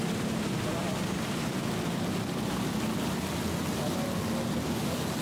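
Busy city street ambience: a steady wash of traffic noise with indistinct voices of passers-by.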